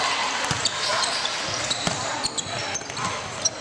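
A basketball being dribbled on a hardwood gym floor, with irregular sharp bounces and other players' footfalls, over indistinct crowd voices echoing in a large gymnasium.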